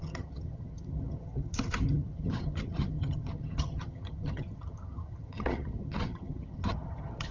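Close-up eating sounds from someone chewing a peeled shrimp, with scattered small clicks and taps, one sharper tap a little before five and a half seconds in.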